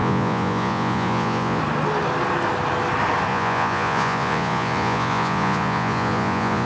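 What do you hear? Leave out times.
Scania 143 450's 14-litre V8 diesel running steadily under way at motorway speed, heard from inside the cab, with heavy road and wind noise; the engine note shifts a few times.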